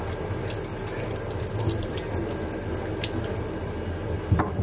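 Kitchen tap water running and splashing over hands as a peeled potato is rinsed, with small ticks of drips and handling, and a single knock about four and a half seconds in.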